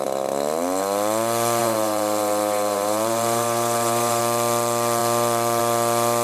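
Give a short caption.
Engine of a large radio-controlled model warplane running on the ground, held back by hand. It idles steadily.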